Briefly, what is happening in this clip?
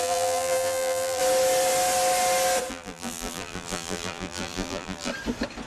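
A narrow-gauge steam locomotive passes hauling loaded coal wagons, its exhaust beating in a steady rhythm.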